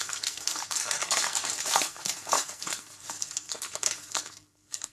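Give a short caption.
A white airmail envelope crinkling and tearing as it is ripped open by hand: an irregular run of crackles and rips.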